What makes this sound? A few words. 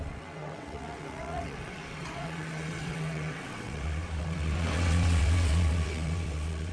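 vehicle; dog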